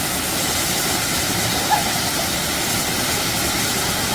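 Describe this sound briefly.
Steady rushing roar of a waterfall about 6 m high pouring into a deep plunge pool.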